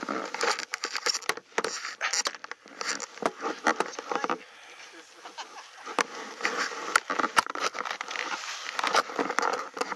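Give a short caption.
People talking in muffled, indistinct voices, broken by frequent sharp clicks and crackles.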